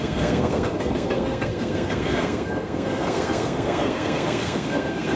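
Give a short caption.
Freight train cars rolling steadily past at close range, their wheels clacking over the rail joints. A steady high-pitched tone runs through much of it.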